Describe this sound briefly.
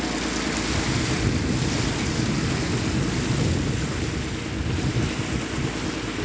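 Fishing boat's engine running steadily while underway, with water rushing past the hull.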